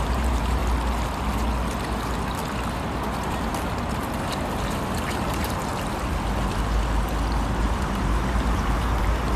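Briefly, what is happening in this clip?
Meltwater running and trickling through a drainage ditch and culvert, a steady flowing sound.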